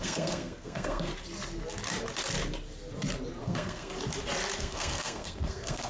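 A cardboard trading-card hobby box being handled and opened, with irregular taps and scrapes of cardboard, and the rustle of foil packs being lifted out near the end.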